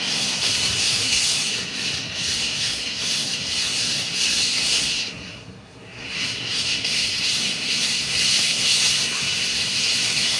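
Cordless drill running with a small twist bit boring into a metal screw head to drill it off a carburetor: a steady high-pitched cutting sound. It stops briefly about five and a half seconds in, then starts again.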